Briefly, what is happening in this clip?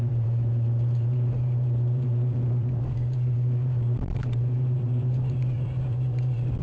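Motorboat engine running steadily under way, a constant low hum heard from inside the boat behind the windscreen, with a few faint knocks.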